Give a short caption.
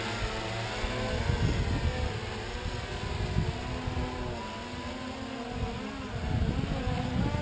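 Electric quadcopter's motors and propellers whirring inside a foam ducted shroud, the pitch rising and falling constantly as the craft is pushed about by wind, with wind rumbling on the microphone.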